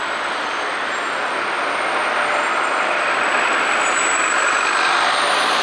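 Truck-mounted crane running: a steady mechanical rush that swells slowly, with a faint high whine that climbs in pitch near the end.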